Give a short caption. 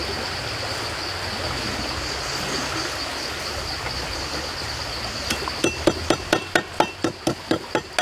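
A kitchen knife chopping herbs on a wooden cutting board.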